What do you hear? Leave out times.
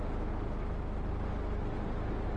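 Small ride-on roller compactor's engine running steadily as the machine drives along, with a heavy low rumble that eases and returns now and then.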